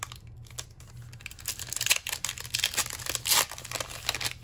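Foil Pokémon booster pack wrapper crinkling in the hands and being torn open: a rapid crackle that grows much louder from about one and a half seconds in.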